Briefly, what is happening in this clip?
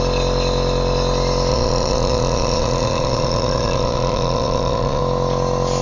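Dr Trust compressor nebulizer running with a steady mechanical hum.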